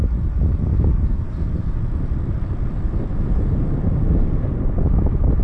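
Wind rushing over the microphone of a moving e-bike, a steady low rumble that keeps fluctuating.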